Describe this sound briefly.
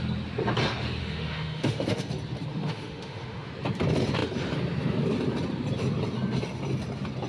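Knocks and clatter of sound and lighting equipment being handled and unloaded, over a steady low hum.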